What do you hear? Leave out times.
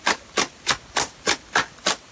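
Tarot deck being shuffled by hand.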